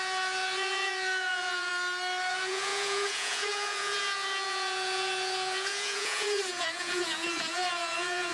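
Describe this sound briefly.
Cheap no-name 800-watt trim router running with a high motor whine while cutting wood.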